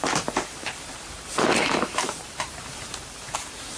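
Handling noises as someone leans down and reaches for things: a few light clicks and knocks, with one louder rustle about one and a half seconds in.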